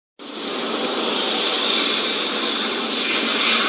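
Steady road and tyre noise inside a moving car, with a hiss of tyres on a wet road, starting suddenly about half a second in.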